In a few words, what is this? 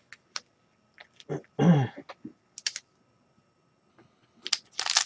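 foil wrapper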